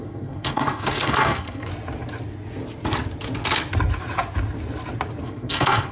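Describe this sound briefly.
Chef's knife cutting peeled potatoes into wedges on a wooden cutting board.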